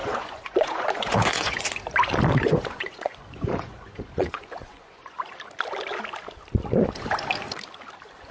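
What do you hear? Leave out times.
Water splashing and sloshing as a great cormorant thrashes its head and works a large fish down its throat.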